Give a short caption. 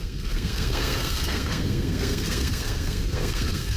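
Heavy wind noise buffeting a GoPro's microphone as the wearer skis downhill, with a hiss of skis on packed snow that swells and fades with the turns.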